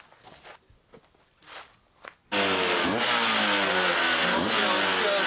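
Two-stroke enduro motorcycle engine, silent at first, then running loudly from about two and a half seconds in and being revved, its pitch sweeping up and down. A few faint clicks before it.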